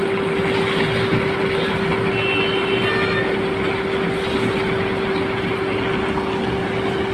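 Bee larvae cooking in an aluminium pot, a steady hiss of steam and bubbling as the water cooks off, over a constant low hum.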